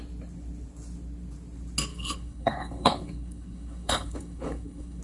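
A wooden spatula and a metal spoon stirring thick gochujang sauce in a small ceramic bowl. Scraping, with a run of knocks and clinks against the bowl starting about two seconds in.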